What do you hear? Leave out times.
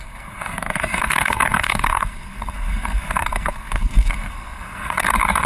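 Mountain bike rolling fast down a gravel flow trail.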